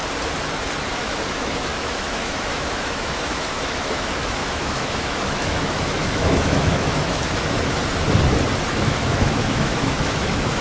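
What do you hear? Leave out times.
Steady heavy rain falling.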